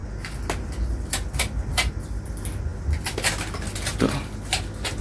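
A freshly washed air conditioner indoor unit starting up, flinging out leftover rinse water: irregular light ticks and spatters over a low rumble.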